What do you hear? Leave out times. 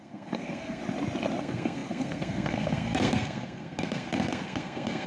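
Fireworks display.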